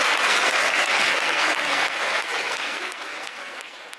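Audience applauding: steady clapping that fades away and cuts off near the end.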